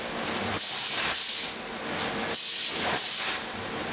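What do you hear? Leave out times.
Wire-mesh welding machine cycling.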